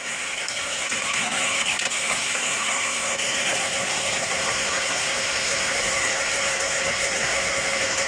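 2014 Chrysler Town & Country idling with a steady, loud whine from its automatic transmission, which the mechanic puts down to the transmission pump and an internal failure. A few light clicks about one and two seconds in as the fluid cap is handled.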